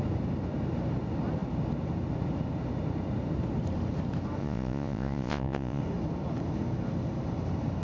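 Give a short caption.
Steady engine and road rumble heard inside a moving bus.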